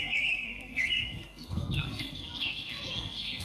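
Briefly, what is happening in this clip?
Birds calling.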